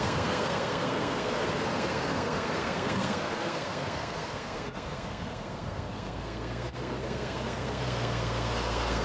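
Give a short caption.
Ocean surf breaking on a sandy beach.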